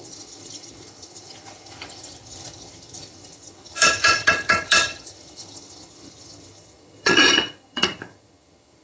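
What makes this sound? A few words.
knife chopping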